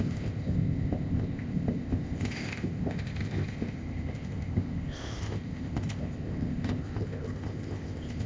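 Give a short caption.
Indian Railways express passenger coaches rolling slowly past on the rails as the train arrives: a steady rumble of wheels with irregular clacks over the rail joints and a few short high squeals.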